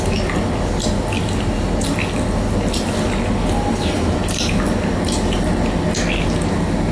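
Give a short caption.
Wet eating sounds: fingers scraping the last of mashed potato and lentil dal off a stainless steel plate, with chewing and lip-smacking, as many small irregular clicks and ticks.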